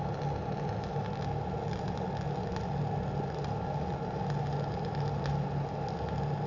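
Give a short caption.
Dual shield (gas-shielded flux core) welding arc burning ESAB 7100 wire, crackling steadily and without a break.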